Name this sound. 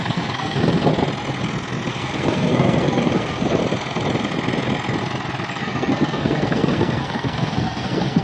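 tractor engine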